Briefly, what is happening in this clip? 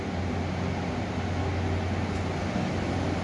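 Mugunghwa-ho passenger train moving slowly through the station, coaches rolling past over the rails. A diesel locomotive's steady engine hum grows louder as it draws near.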